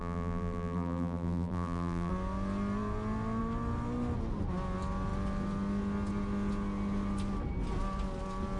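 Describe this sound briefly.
Peugeot 306 Group A rally car engine heard from inside the cockpit, accelerating hard through the gears.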